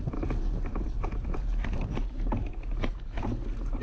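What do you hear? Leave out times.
Mountain bike riding over a bumpy dirt trail: a steady rumble of wind and rolling tyres on the microphone, with frequent rattles and knocks from the bike jolting over the ground.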